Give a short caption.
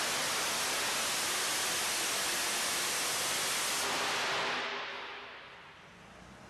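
Modified pulling tractor's supercharged engine idling at the line.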